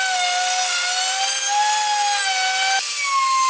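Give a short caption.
Table-mounted wood router running at high speed with a steady high whine, its pitch sagging slowly as the bit cuts a profile into a wooden strip fed along the fence.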